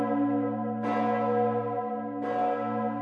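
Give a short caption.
Gloriosa.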